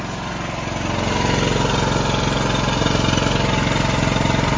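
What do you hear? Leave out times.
Emergency generator's engine running with no load on the fuel left in the line after the fuel is shut off, just before it stalls out.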